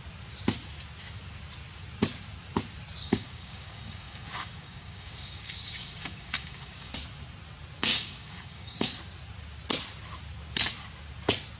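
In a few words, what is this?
chopping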